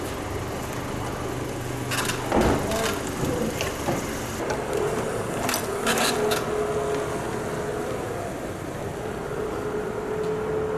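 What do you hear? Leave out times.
Mini Bee Blanche electric scooter: two sharp knocks as it is handled.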